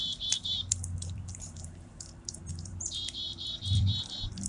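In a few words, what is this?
bird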